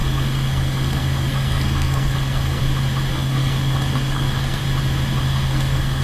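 Steady low electrical hum and hiss of a computer microphone's background noise, with a few faint mouse clicks.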